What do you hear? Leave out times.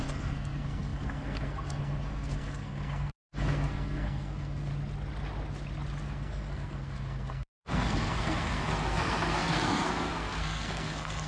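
Seaside ambience on a pebble beach: wind on the microphone and small waves washing over the pebbles.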